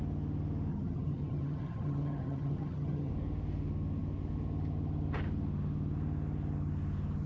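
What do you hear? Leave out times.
Twin engines of a Luhrs 290 sportfishing boat running steadily under way at trolling speed, a steady low drone over the rush of the wake.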